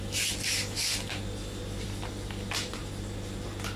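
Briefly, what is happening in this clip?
Soft scattered scuffs, rustles and light clicks as two kittens bat, grab and scramble at a dangling cord toy with metal clips on a tile floor, over a faint steady low hum.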